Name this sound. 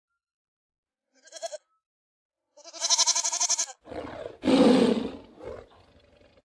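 lion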